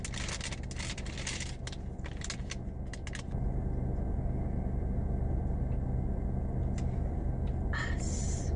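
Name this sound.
paper bag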